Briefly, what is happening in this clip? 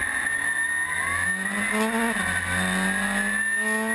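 Honda Civic TCR race car's turbocharged four-cylinder engine heard from inside the cockpit under racing load. It climbs through several quick upshifts and holds high revs.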